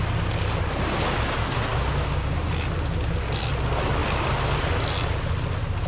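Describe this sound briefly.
Offshore fishing boat's engine running with a steady low drone, over rushing water and wind.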